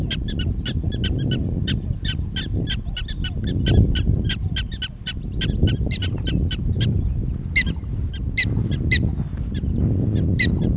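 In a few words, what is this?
prairie dog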